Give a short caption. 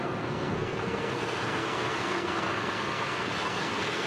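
John Deere front-loader tractor's diesel engine running steadily, its pitch drifting up and down as it drives up to and lifts round straw bales.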